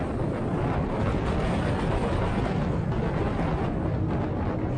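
Motorcycle running at road speed, its engine hum mixed with a steady rush of wind over the microphone.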